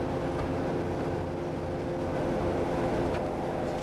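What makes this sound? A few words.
diesel locomotive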